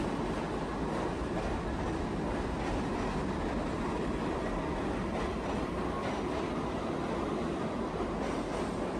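R68/R68A New York subway cars running out of the station past the platform: a loud, steady rumble of wheels on rail, with wheels clicking over rail joints now and then.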